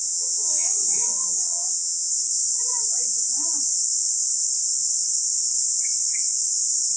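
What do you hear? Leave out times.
Insect chorus: a steady, high-pitched continuous shrilling.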